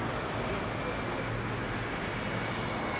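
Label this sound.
traffic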